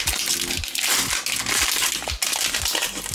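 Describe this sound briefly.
Foil Pokémon TCG booster pack wrapper crinkling in repeated spells as it is torn open and the cards are pulled out of it.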